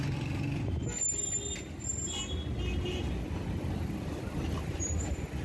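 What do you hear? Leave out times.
Busy street sound of motor traffic passing, with voices around.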